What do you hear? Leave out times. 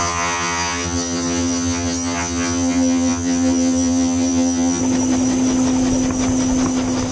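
Band saw running steadily as its narrow blade cuts a wooden board along curved lines, with a constant hum throughout.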